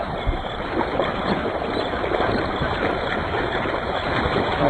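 Water sloshing and splashing: a steady watery wash broken by many small irregular splashes.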